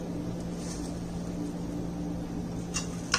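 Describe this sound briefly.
Crispy fried onions sprinkled by hand onto marinated chicken in an aluminium foil tray: a few faint ticks and rustles.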